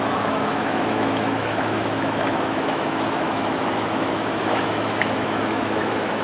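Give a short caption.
Steady rush of running or falling water.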